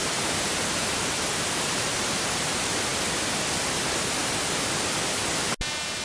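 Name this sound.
static hiss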